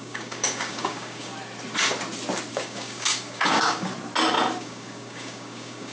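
A scatter of short clinks and knocks, as of hard household objects being handled or bumped, coming thicker and louder about three and a half to four and a half seconds in.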